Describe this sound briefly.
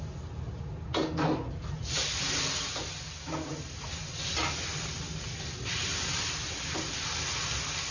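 Wok cooking on a restaurant range.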